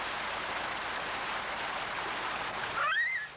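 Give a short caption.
Fountain jets splashing steadily into a brick basin.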